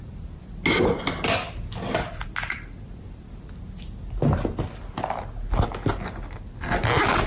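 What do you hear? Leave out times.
Scissors cutting a shiny orange faux-leather pouch into pieces.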